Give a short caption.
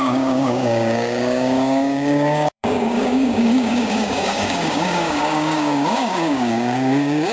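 Rally cars at full attack on tarmac special stages, engines revving hard and dropping back through gear changes and braking for bends, with skidding tyres as they slide through the corners. Several separate passes follow one another with abrupt cuts between them.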